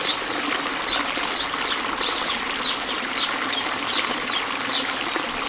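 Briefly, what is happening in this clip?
Steady running water of a trickling stream.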